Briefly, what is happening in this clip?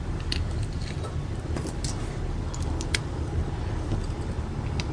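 Small plastic and metal parts of a Nikon Coolpix AW110 compact camera clicking and tapping lightly and irregularly as the opened body and an internal module are handled.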